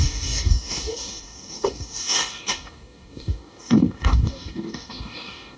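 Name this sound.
animal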